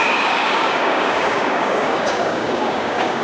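Ice hockey referee's whistle blowing one steady high note for about a second near the start, stopping play. Underneath is a constant wash of arena noise from the crowd and skates on the ice.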